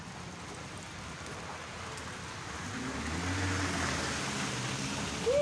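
A vehicle passing on a wet, snowy street: a rain-like tyre hiss that swells over a couple of seconds, with a low rumble under it. A woman's short 'oh' comes near the end.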